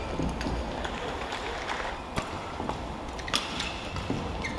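Badminton rally: several sharp racket strikes on the shuttlecock, about a second apart, over steady arena noise, with a short shoe squeak on the court floor near the end.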